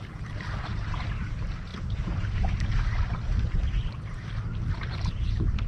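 Water lapping against the hull of a drifting fishing boat, over a steady low wind rumble on the microphone.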